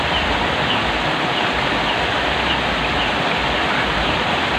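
Steady rush of water flowing through a small concrete drain, with faint short high chirps repeating every half second or so.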